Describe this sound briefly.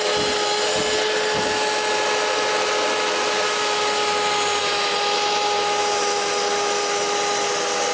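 Festool plunge-cut track saw with a fine-finish, many-toothed tungsten-carbide Freud blade, cutting all the way through solid beech along its guide rail.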